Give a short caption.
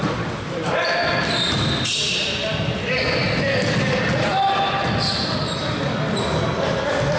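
Basketball game sounds in a large gym hall: the ball bouncing on the hardwood floor, repeated short high sneaker squeaks, and voices calling out on court.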